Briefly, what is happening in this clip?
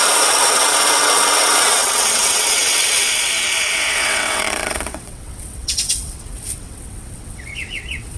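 Electric hand planer starting up and running with a steady high whine as it shaves a wooden board at a 1/64-inch cut depth.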